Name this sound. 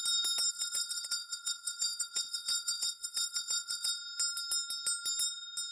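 handbell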